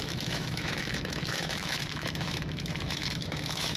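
Thin clear plastic bag crinkling and rustling as it is pulled and worked off a battery-acid container, in a steady run of small irregular crackles.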